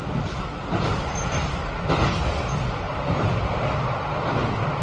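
Running noise inside a JR Hokkaido 721 series electric train: a steady low rumble of wheels on rail, with a brief clack about two seconds in.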